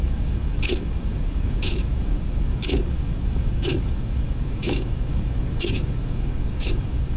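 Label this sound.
servo motor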